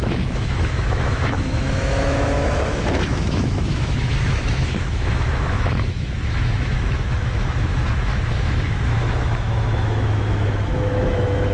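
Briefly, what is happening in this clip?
BMW K-series "flying brick" motorcycle engine running while the bike is ridden.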